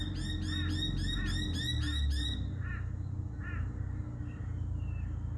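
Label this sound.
bird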